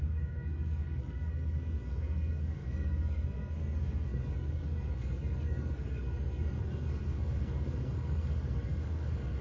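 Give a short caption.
Two KiwiRail diesel-electric locomotives hauling a passenger train across a level crossing: a loud, steady low engine rumble with a throbbing pulse, and several steady high tones above it.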